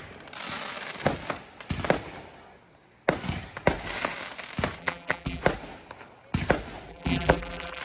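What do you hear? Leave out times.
Fireworks going off in rapid succession: many sharp bangs and crackling pops over a hiss. They come in several bursts with brief lulls between them.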